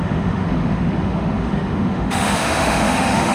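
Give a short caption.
Steady low rumble of railway station ambience under a large train shed.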